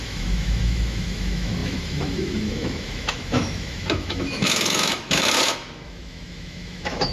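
Pneumatic impact wrench run in two short bursts of about half a second each, near the middle, loosening the front brake caliper bracket bolts. A few sharp metal clinks of tools come just before.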